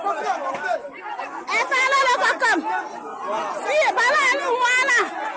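A crowd of people talking loudly over one another, several voices overlapping at once.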